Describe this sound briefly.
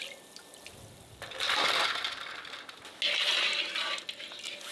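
Water poured and splashing in several short bursts.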